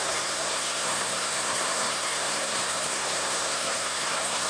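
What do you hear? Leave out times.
Iseki rice combine harvester running steadily while it cuts rice, a continuous engine and machinery noise with a constant low hum.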